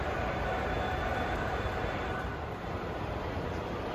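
Model train running on a layout's track: a steady rumble of wheels rolling on rail, over the murmur of a large hall.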